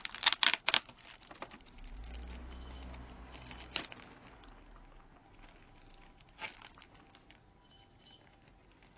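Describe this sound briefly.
Cardboard box flaps and a clear plastic packaging bag being handled, rustling and crinkling.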